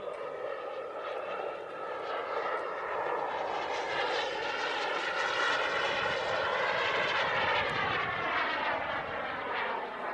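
Radio-controlled model jet flying past, a steady jet rush that grows louder to a peak a little past the middle and then fades.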